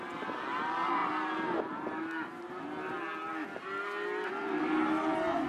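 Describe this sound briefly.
A herd of calves mooing, many calls overlapping almost without a break, each call rising and falling in pitch.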